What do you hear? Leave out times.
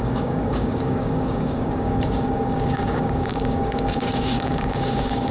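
Trading cards being handled: soft rustling and sliding of card stock with scattered light clicks and taps.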